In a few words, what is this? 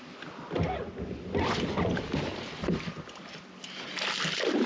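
fish splashing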